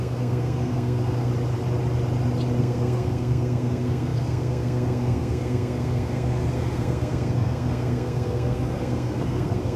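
Diesel-hauled passenger train idling at the platform: a steady low hum with a few even tones above it that holds unchanged.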